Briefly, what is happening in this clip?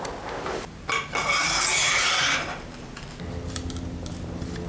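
Metal hand tools clicking and clinking on bicycle stem and headset parts.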